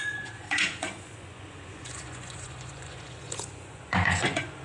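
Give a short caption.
Steel spoon stirring chopped bilimbi and thick chili paste in a stainless steel bowl.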